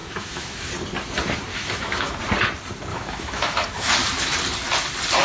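Bare feet stepping slowly onto plastic packaging material, a faint rustling and crackling that grows louder about four seconds in.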